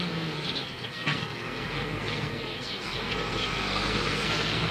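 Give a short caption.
An engine droning and growing steadily louder as it approaches, with a steady low hum in it, while small birds chirp.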